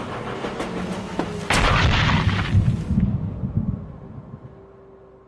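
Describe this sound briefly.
Black granules flung into the air with bars and pattering down in scattered clicks and crackles.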